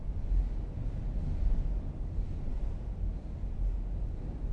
On the trestle bridge of Tanyard Creek Park, which passes directly under a set of active railroad tracks. I arrived here just in time to record a train passing overhead, which can be heard as a low rumble with occasional banging and scraping. Other visitors passed through this area as well. The creek has a very faint trickle which can be heard when the train slows down and eventually halts.
[Tascam Dr-100mkiii & Primo Clippy EM-272]